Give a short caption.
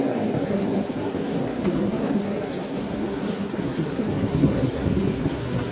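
Thunder rumbling and slowly fading away over steady rain, with a few sharp ticks of raindrops striking close by.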